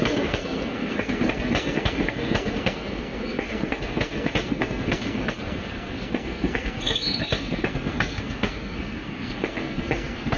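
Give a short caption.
Indian Railways express passenger coaches rolling past close by, their wheels clattering over rail joints in a continuous clickety-clack over a rumble.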